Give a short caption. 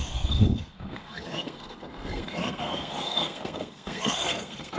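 Electric RC truck running hard on battery power: a high motor whine that rises and falls again and again with the throttle, mixed with short knocks and scuffs from the truck on the ground.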